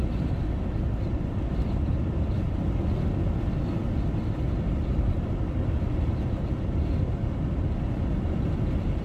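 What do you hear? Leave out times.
Car driving at highway speed: a steady, low road noise of tyres, engine and air, with no sudden events.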